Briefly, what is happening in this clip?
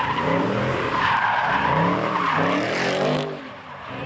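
Cars doing donuts on a dirt lot, engines revving up and down over and over under wheelspin, with the tyres skidding.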